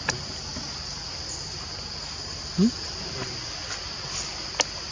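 Steady high-pitched drone of forest insects, with a couple of sharp clicks and one short rising call a little under three seconds in.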